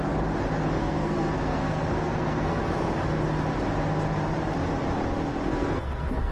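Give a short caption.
Vehicle engine running steadily at low speed as the shuttle external tank's transporter is moved, a hum with a slightly wavering pitch.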